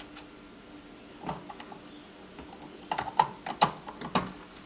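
Plastic clicks and knocks of drive cable connectors, a ribbon cable and a power plug, being pushed onto a Macintosh LC 475 logic board. There are a couple of light clicks about one and a half seconds in, then a quick run of sharper clicks from about three seconds in.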